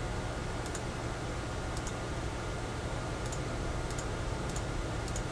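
Computer mouse button clicking six times at uneven intervals, each a faint press-and-release tick, over a low steady room hum.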